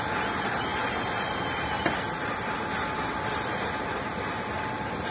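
Steady, even roar of workshop background noise with a faint steady hum through it, and a single sharp click about two seconds in.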